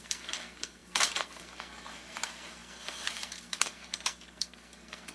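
Plastic bag of shredded cheese crinkling as it is handled and shaken out over a pan, in irregular rustles and light clicks, the loudest about half a second in.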